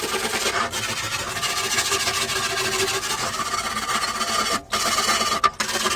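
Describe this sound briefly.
Wire brush scrubbing a wet, rusty machete blade in a basin of water in quick back-and-forth strokes, with the water splashing.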